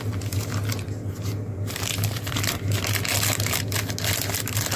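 Clear plastic bag crinkling as a folding knife is unwrapped from it by hand. The crinkling is sparse at first and grows dense and continuous from about one and a half seconds in, stopping just before the end.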